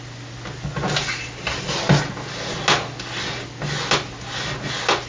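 A cardstock strip being folded and creased by hand on a tabletop: paper rustling, with several sharp taps and clicks as it is pressed flat.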